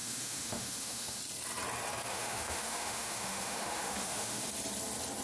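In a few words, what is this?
water tap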